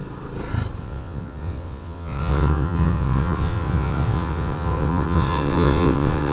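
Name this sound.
motorcycle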